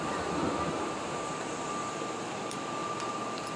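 Steady indoor background hum with a thin, steady high whine, and two light clicks near the end.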